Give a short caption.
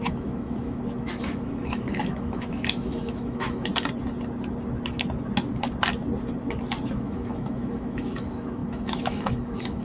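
Sheet of paper being folded and creased by hand: irregular crinkles, rustles and sharp little clicks, with a steady low hum underneath.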